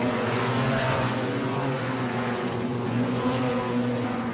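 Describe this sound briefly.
A field of Six Shooter wingless sprint cars with six-cylinder engines racing on a dirt speedway oval. The engines run continuously, with the pitch rising and falling as cars come past close by and go on around the track.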